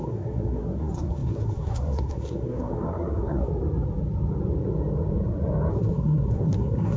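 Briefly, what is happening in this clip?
Steady low outdoor rumble, with a few faint clicks in two short clusters.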